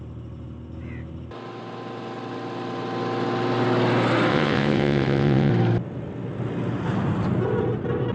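Suzuki FX hatchback's three-cylinder engine, first a low steady hum at idle. Then the car drives over at close range, its engine and tyre noise swelling to a peak about four seconds in before cutting off suddenly. Steadier road and engine noise follows.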